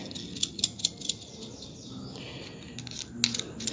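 Small metal clinks and ticks of a steel nut being handled and threaded onto a 3/8" threaded rod. There are several sharp taps in the first second, then a quieter stretch of rubbing, then a cluster of clinks with a brief high metallic ring near the end.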